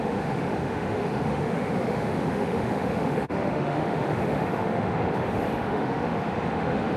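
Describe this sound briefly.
Steady rushing noise of surf on a beach mixed with wind blowing across the microphone.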